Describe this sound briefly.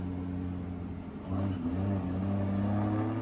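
Truck diesel engine with a modified exhaust pulling under acceleration, heard from inside the cab.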